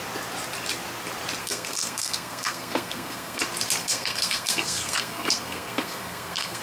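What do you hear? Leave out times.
Close-up eating sounds of people eating shrimp and octopus by hand: wet chewing and smacking mixed with the crackle of shrimp shells being peeled.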